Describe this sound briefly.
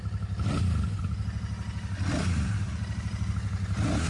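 Royal Enfield Shotgun 650's 648 cc parallel-twin engine idling through its stock exhaust.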